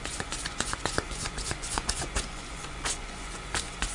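A thick deck of paper oracle cards being shuffled by hand, cards slid and tapped against one another in a quick, irregular patter of soft clicks.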